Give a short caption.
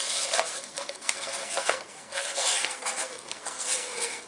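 Thin titanium stove chimney parts and rings being handled and fitted together: irregular light metallic clicks, taps and scraping.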